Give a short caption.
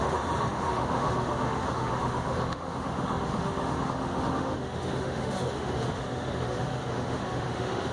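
1949 Bristol K5G double-decker bus's Gardner five-cylinder diesel engine running under way, heard from the driver's cab.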